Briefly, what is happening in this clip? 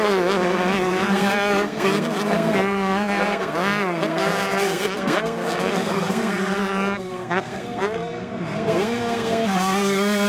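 Several 125cc two-stroke motocross bike engines revving hard at once, their pitch rising and falling as the riders work the throttle and shift through the gears.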